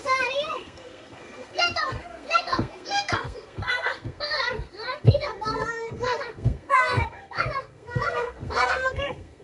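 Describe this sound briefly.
Two young boys shouting and squealing in rough play, their high, excited voices rising and falling in quick bursts through most of the stretch.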